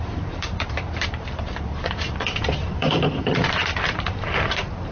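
Silver foil packaging bag crinkling and crackling as it is cut with scissors and then pulled open by hand, with a louder clatter about three seconds in.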